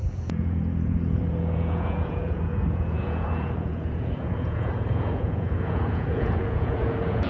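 A distant engine droning steadily: a low hum with a faint higher tone riding over it.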